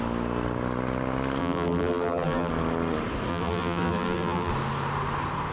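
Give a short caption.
Cars accelerating away one after another, each engine rising in pitch as it revs up through the gears, over steady road and tyre noise.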